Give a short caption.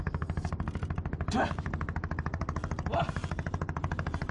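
Fishing boat's engine running with a rapid, even putt-putt.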